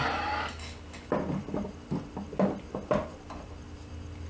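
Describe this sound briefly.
Irregular metallic clinks and knocks of parts and tools being handled in an air-cooled VW engine bay during reassembly.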